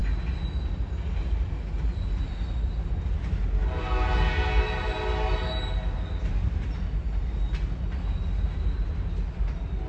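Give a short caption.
Freight cars rolling past with a steady low rumble that grows louder.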